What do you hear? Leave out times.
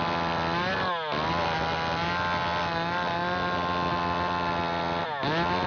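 Stihl MS 381 two-stroke chainsaw running at high revs, cutting into a tree stump.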